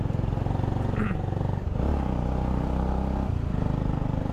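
Motorcycle engine running steadily while riding, its pitch shifting about two seconds in, with a brief high tone about a second in.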